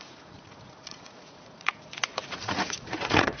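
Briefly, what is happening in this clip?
Rustling and a few sharp knocks as a crab is worked loose from a wire-framed crab net on a plastic boat deck.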